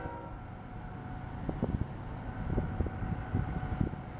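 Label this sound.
train horn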